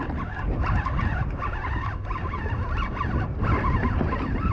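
Wind buffeting the microphone on an open boat, a rough, uneven rumble, with faint wavering higher-pitched sounds over it.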